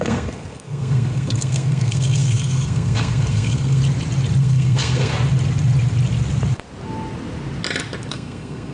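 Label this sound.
rain, drawer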